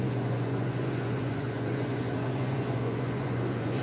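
Steady low mechanical hum that holds even in pitch and level, with a faint tick about two seconds in.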